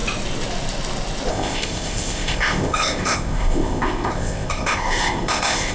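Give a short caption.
Metal spatulas clicking and scraping against a teppanyaki iron griddle, with food sizzling on the hot plate.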